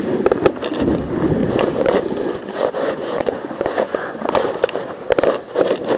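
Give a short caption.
Footsteps crunching and scraping over a debris-strewn floor, with clothing and gear rustling close to a body-worn camera: a dense, irregular run of crackles and scuffs.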